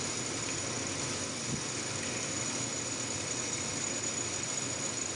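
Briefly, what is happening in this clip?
Steady machine-shop noise of a CNC lathe running with coolant spraying inside its enclosure, with a faint high whine throughout.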